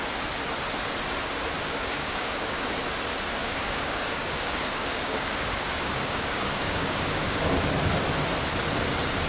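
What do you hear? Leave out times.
Steady heavy rainfall.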